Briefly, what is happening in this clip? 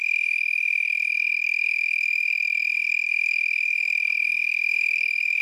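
Male tree cricket singing with its clear wings raised and vibrating: a steady, unbroken, high-pitched trill on one pitch, easily mistaken for a tree frog.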